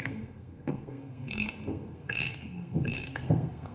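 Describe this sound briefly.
Socket ratchet wrench cranking a bolt into a car generator: a few metal clinks.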